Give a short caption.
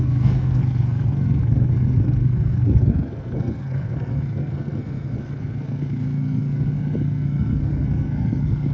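ATV engine running, its pitch and level shifting with the throttle while a six-wheeler with a trailer fords a shallow river.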